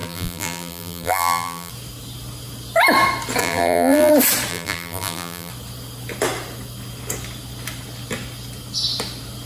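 Pomeranian puppy begging for food with barks and a whine: a short yap, then a sharp bark about two and a half seconds in that runs straight into a longer whine, rising then falling.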